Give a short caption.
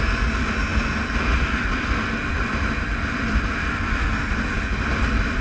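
Vintage motorcycle engine running steadily under way, heard from on board the bike, with wind rumbling on the microphone.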